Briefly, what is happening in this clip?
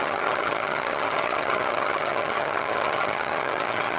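Milling machine running steadily, its 3/8-inch two-flute end mill spinning and feeding across a metal part on a light skim pass that scratches a witness mark to set the Z zero.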